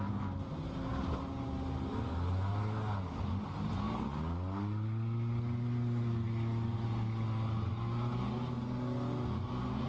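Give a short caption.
2005 Pontiac Grand Prix's engine heard from inside the cabin, revving up and down over and over as the car is driven hard on a dirt track.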